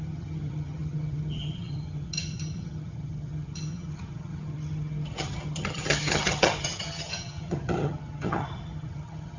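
Plates and dishes clinking and knocking in several short bursts as they are handled, the sharpest knock about six and a half seconds in, over a steady low rumble.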